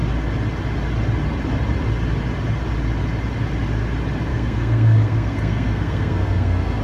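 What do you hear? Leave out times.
Steady low vehicle rumble, with engine and road noise as heard from inside a car cabin. The rumble swells briefly late on.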